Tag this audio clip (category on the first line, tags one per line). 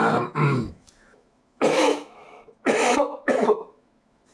Sound effects > Other
coughs
throat